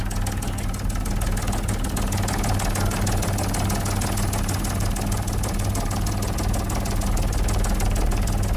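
Helicopter engine and rotor noise picked up inside the cabin: a steady drone with a fast, even chopping beat.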